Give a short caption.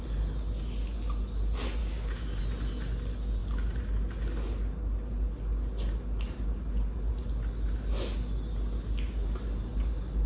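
A person chewing food.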